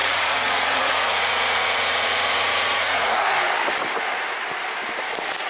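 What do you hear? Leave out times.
Opel Z14XEP 1.4-litre four-cylinder petrol engine running steadily at raised revs, heard close up with the bonnet open.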